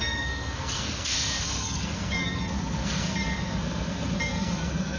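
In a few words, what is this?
train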